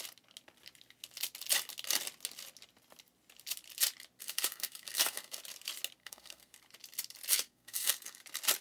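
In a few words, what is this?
card pack wrapper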